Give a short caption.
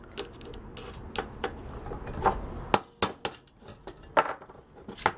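Irregular sharp metallic clicks, taps and clinks as a screwdriver and pliers pry at and knock against the steel housing and thin metal cooling fins of a microwave magnetron being dismantled for its magnets.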